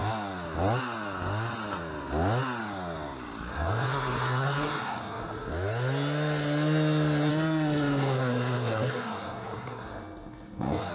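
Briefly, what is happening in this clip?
Two-stroke chainsaw revved over and over.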